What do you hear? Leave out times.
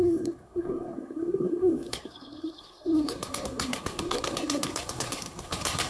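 A flock of Hünkari domestic pigeons cooing over and over with low, rolling coos.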